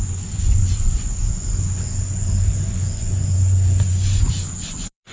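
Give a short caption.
A steady high-pitched insect drone, with a few light clicks and taps from hands and a flashlight against the bare engine block, over a low hum.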